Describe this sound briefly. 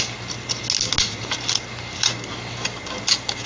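Small scrapes and clicks as walnut meat and shell bits are picked out of a walnut shell with a pointed hand tool.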